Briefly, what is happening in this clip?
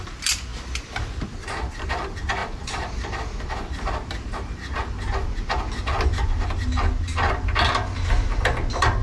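Pliers and fingers working the fittings and wire connections under a gas water heater's control valve: scattered small metallic clicks and taps.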